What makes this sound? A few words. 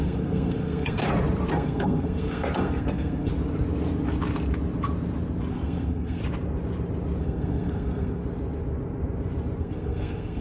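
van door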